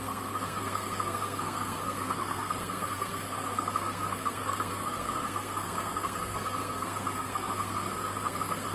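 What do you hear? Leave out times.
Hoover DynamicNext washing machine filling with water for the first rinse: a steady hiss of water rushing in, over a steady low hum.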